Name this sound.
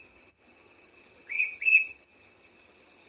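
duckling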